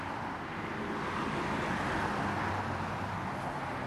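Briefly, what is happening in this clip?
Road traffic going by: tyre and engine noise swelling and fading as vehicles pass one after another.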